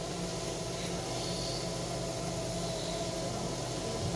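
Motor-driven wood lathes running steadily: a constant mechanical hum with a few steady tones over a hiss.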